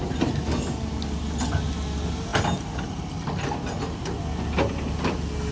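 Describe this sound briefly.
Hydraulic excavator at work: its diesel engine runs with a low drone that grows louder for long spells, while the steel bucket scrapes and drops gravelly sand and earth, with frequent sharp clanks and knocks of stones.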